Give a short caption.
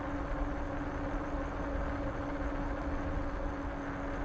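Rad Rover fat-tyre e-bike riding steadily at about 15 mph: a steady whine from the bike's drive over rushing wind and road noise.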